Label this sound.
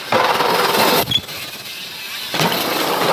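bike tyres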